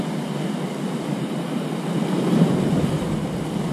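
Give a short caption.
Ocean surf washing and breaking against a rocky shore.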